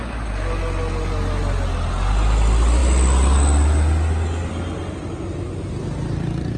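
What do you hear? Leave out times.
Diesel truck engines working hard up a steep climb.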